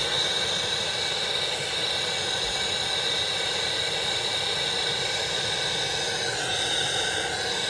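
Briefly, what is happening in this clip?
Handheld gas torch flame hissing steadily while heating copper refrigerant line joints for soft soldering, its tone wavering a few times.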